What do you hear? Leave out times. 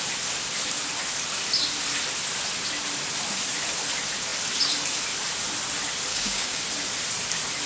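Steady rain falling on leaves, a continuous even patter.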